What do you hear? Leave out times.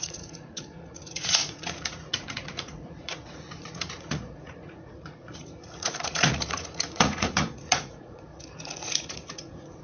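Irregular clicking and tapping of a steel tape measure and a hard plastic toy being handled and repositioned, with short clusters of rapid clicks.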